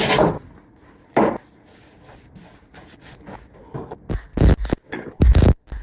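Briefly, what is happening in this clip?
MIG welder tack-welding a steel plug over the fuel filler hole in a 1967 Chevy C10 cab side.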